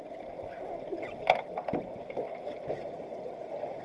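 Underwater pool sound picked up by a camera below the surface during an underwater hockey game: a steady muffled wash of water noise with scattered clicks and knocks, one sharp click standing out about one and a half seconds in.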